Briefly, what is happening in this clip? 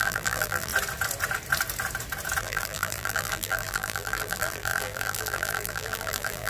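Heavy rain pattering steadily in a thunderstorm.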